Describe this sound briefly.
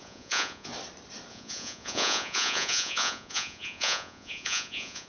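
Steel putty knife scraping joint compound on a hand trowel and across a fibre-cement ceiling joint, in short scrapes at irregular intervals.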